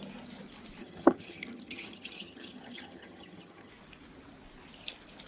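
Kitchen knife slicing through the skin and flesh of a large catfish, giving faint crackling, ticking cuts, with one sharp click about a second in.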